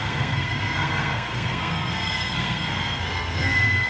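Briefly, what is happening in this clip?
A sustained drone of several steady tones held together like a chord.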